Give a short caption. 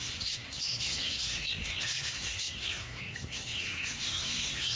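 A flock of caged budgerigars chattering and warbling nonstop, a dense stream of rapid chirps with no pauses. This is the busy warbling that male budgies use in courtship and that is played to get budgies breeding.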